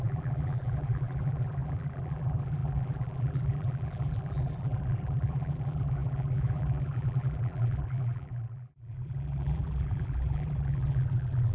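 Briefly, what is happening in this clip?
Airbus H145 twin-turbine police helicopter running on the ground: a steady low hum with a steady higher whine.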